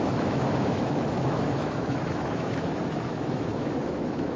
Solkan, Slovenija - Reka Soča
A windy, post-rainy take of the Soča river.
Recorded with Zoom H5 + AKG C568 B
Solkan, Slovenia, 7 June, ~17:00